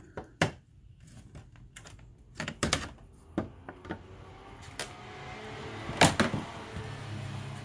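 Sharp plastic clicks and knocks, a screwdriver prying at the plastic retaining clips and tabs of a Nissan Rogue's front grille, scattered irregularly, with the loudest pair about two-thirds of the way in. A low steady hum comes in near the end.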